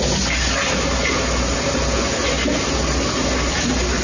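Kitchen faucet running steadily, water pouring into the sink, with a brief knock right at the start.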